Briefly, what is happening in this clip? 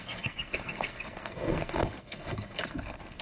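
Small clicks and knocks of fishing tackle and kayak gear.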